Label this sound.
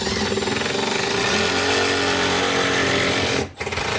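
power driver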